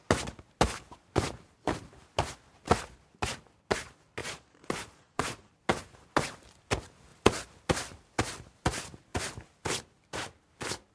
Beating Carpet Rug Cleaning Hard Pack
Beat, field-recording, Fabric, Carpet, tempo, Hard, Beating, Clothes, Desert, Pack, Cotton, Sample, Fast, Indoors, Washing, Dust, Hot, Drum, Drying, Rug, Cleaning, Kitchen, Dry, Garden